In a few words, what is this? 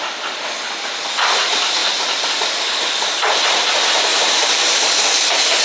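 freight train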